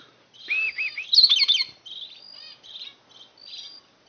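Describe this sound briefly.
Several birds chirping and whistling in an aviary.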